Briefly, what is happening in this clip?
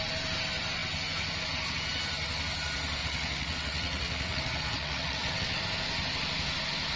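Bandsaw36 band sawmill running steadily, its blade sawing through a mahogany log.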